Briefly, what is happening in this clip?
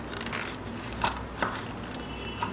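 Hands unpacking a smartphone's retail box: scattered light taps and knocks of cardboard and small items set down on a tabletop.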